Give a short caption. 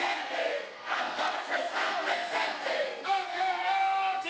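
A large crowd of marching protesters shouting slogans together, in repeated loud shouts with short pauses between them.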